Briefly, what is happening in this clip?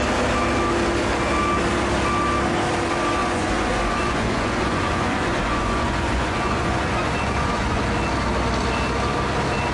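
Crawler bulldozer diesel engine running steadily under load while pushing earth.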